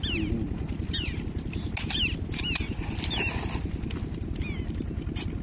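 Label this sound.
birds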